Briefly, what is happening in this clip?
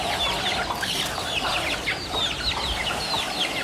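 A flock of young chickens peeping without a break: many short, high, falling calls overlapping.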